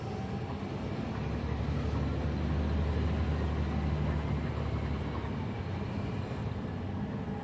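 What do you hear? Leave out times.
Caterpillar C13 ACERT diesel engine of a NABI 40-SFW transit bus with a ZF Ecomat automatic transmission, heard from on board.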